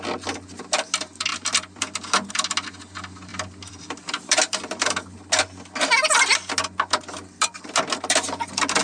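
Irregular metallic clicking and clattering inside a classic Mini's steel door shell as the window regulator is worked by hand to wiggle its arms off the runners. A steady low hum runs underneath.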